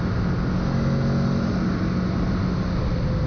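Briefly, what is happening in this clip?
Kawasaki Z650's parallel-twin engine running under way, heard from the rider's position.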